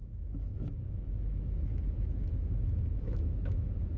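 Steady low rumble, with a few light clicks and knocks of plastic as the engine's air intake hose is worked loose by hand.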